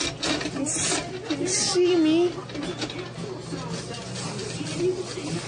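Spatula scraping and clicking against a frying pan as it is worked under a frying egg, a few sharp scrapes in the first two seconds. A brief hum or mumble of a voice comes at about two seconds.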